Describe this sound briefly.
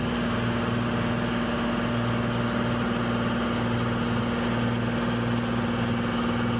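Long 2360 tractor's 45 hp Uzina diesel engine running steadily.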